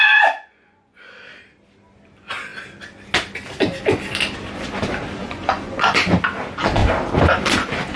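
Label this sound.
human voice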